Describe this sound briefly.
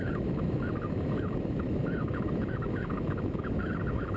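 Heavy wind noise buffeting the microphone on a moving motorcycle.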